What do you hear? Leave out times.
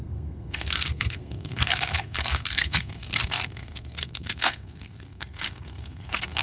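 Thin clear plastic toy bag crinkling and crackling in irregular bursts as it is squeezed, handled and opened.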